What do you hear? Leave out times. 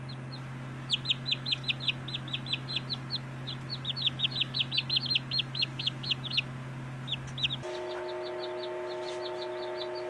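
Silkie chicks peeping.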